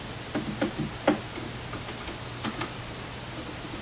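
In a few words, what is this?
computer keyboard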